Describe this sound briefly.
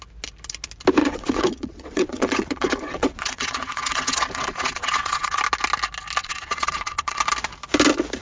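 Long acrylic fingernails tapping, scratching and rummaging among objects in a car's centre console, with small hard items rattling and jangling. The clicks and scrapes come in dense runs with short pauses between them.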